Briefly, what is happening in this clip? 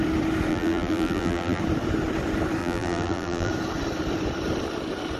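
A CIFA truck-mounted concrete pump and the transit mixer feeding it, running as a steady mechanical drone with a held tone. The sound shifts abruptly a few times.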